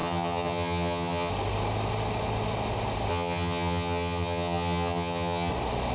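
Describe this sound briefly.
Cessna 150's four-cylinder Continental O-200 engine and propeller running steadily at reduced power on final approach, heard from inside the cabin.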